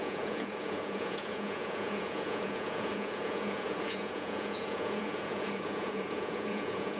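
Steady running noise of a plastic extrusion blow-moulding machine, with a low hum that pulses at an even rate and a few light clicks.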